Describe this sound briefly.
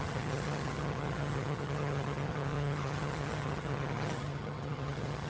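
Steady low rumble of ship engines and machinery with a constant humming tone.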